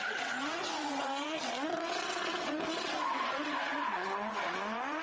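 Nissan Silvia S15 with a 1JZ straight-six, drifting: the engine revs swing up and down again and again as the throttle is worked, over the hiss of sliding tyres.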